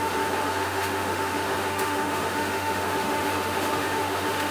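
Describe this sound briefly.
1964 Miele Automatic 416 front-loading washing machine running, its drum turning without a pause. The motor gives a steady low hum with a high whine held on one note.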